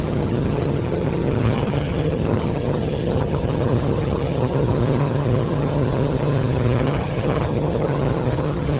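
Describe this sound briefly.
A vehicle engine running at road speed, its note drifting slowly up and down, under heavy wind noise on the microphone.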